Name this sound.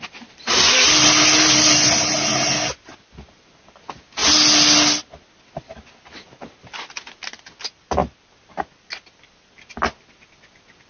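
power drill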